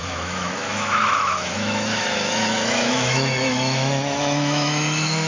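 Mk2 Ford Escort rally car engine revving hard, its pitch shifting in steps as the car is driven through the cones, with a short tyre squeal about half a second in.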